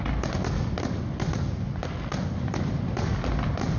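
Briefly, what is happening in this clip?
An aerial fireworks display going off in a dense, continuous barrage: shell bursts bang in rapid succession over a low rumble.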